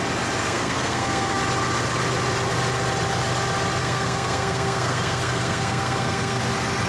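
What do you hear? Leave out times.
BNSF diesel freight locomotives running with a steady low engine drone.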